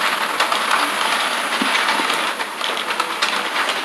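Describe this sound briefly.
HO scale model freight train rolling past on the track: a faint, steady rattle of its wheels, with many small irregular clicks as they run over the rail joints.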